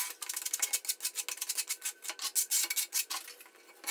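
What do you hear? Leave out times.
Notched steel trowel scraping tile adhesive out of a metal tub and spreading it on the back of a ceramic tile.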